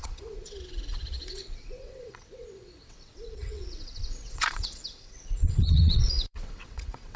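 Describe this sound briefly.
A pigeon cooing: a steady run of low, repeated coos.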